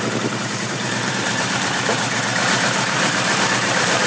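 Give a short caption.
Kawasaki Vulcan 1600 Nomad's V-twin engine, just started, dropping from a brief higher rev into a steady idle.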